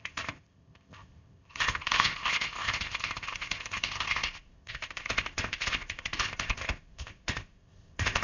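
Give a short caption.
Fast typing on a budget RGB mechanical keyboard: a few lone key clicks.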